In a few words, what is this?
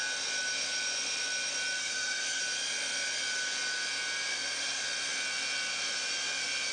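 machining center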